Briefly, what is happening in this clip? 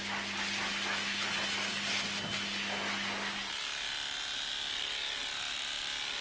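Electric dog-grooming equipment running.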